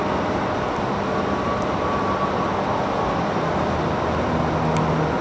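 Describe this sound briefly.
Steady background noise of road traffic, with a few faint clicks.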